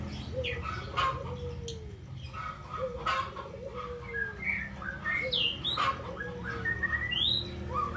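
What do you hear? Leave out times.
Birds calling.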